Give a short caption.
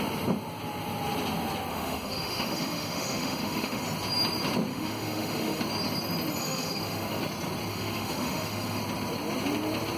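Volvo D7C diesel engine of a Volvo B7RLE city bus under way, heard from inside the passenger cabin, its pitch rising and falling as the ZF Ecomat 2 automatic gearbox works through the gears, over the rumble and rattle of the body.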